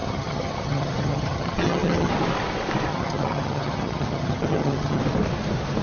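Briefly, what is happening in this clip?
Thunderstorm.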